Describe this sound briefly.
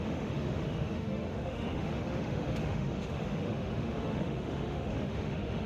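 Steady road and engine noise inside a vehicle cruising on an expressway, with tyre rumble dominating.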